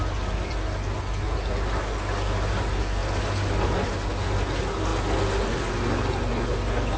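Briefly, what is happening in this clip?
Steady rush of water and wind around a moving river boat, over the constant low hum of its motor.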